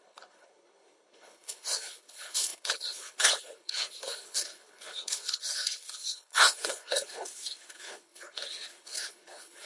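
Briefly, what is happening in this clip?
Gritty scraping and crunching of gloved hands digging in dry, stony soil.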